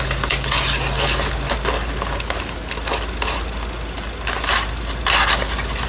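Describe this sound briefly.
Paper cutout pieces being slid, shuffled and pressed by hand on a journal page: soft intermittent rustling and brushing with a few small taps.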